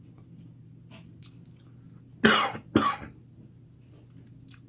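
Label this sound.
cough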